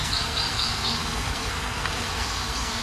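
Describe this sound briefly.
Birds chirping over a steady hiss of rain.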